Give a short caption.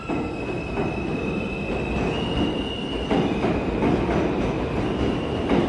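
R160 subway train pulling out of the station.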